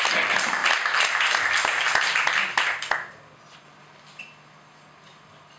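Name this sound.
audience applause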